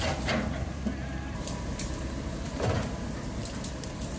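Komatsu PC195LC excavator's diesel engine running steadily as it digs, with a few sharp knocks; the loudest comes about three seconds in.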